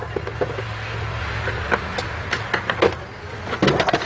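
Plastic housing of an induction cooktop being handled and turned over: scattered clicks and knocks, a sharp knock about three seconds in and a cluster of rattling knocks near the end, over a low steady hum.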